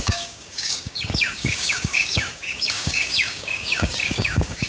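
A small bird chirping over and over, short falling chirps about three or four a second, with scattered light knocks.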